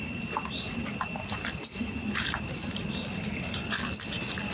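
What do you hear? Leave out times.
Steady, high insect drone.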